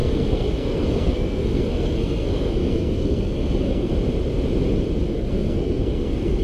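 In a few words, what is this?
wind noise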